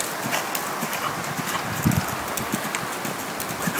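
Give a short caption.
Hoofbeats of a ridden horse cantering on a sand arena: dull thuds in an uneven, rolling rhythm.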